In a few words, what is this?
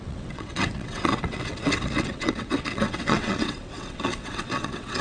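power tool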